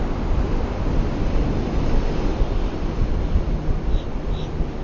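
Wind buffeting the microphone over the steady wash of ocean surf breaking below the pier. About four seconds in come two short, high chirps close together.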